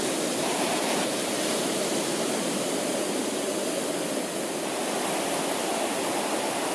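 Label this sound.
surf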